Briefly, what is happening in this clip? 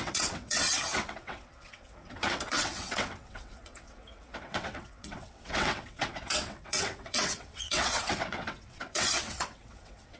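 Slotted metal spatula clanking and scraping against a large stainless-steel pan while tossing stir-fried noodles, in quick irregular runs of strikes broken by a few short pauses.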